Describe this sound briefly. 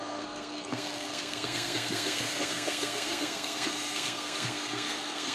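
Meat-and-vegetable filling sizzling as it is stir-fried on high heat, a wooden spatula scraping and tossing it in the pan, over the steady hum of an induction cooktop.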